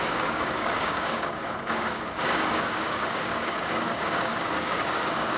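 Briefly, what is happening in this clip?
Heavy downpour from a supercell thunderstorm, a steady hiss of rain.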